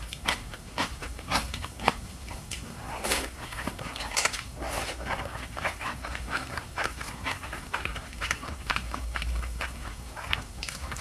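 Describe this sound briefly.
Close-miked chewing of fish cake udon: a steady run of wet mouth clicks and squelches.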